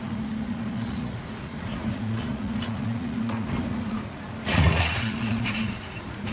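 Peterbilt 320 garbage truck running with a steady hydraulic hum as its McNeilus Autoreach side-loader arm lowers an emptied cart back to the curb. There is a loud clunk with a short hiss about four and a half seconds in.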